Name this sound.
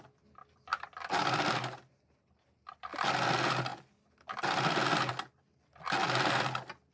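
sewing machine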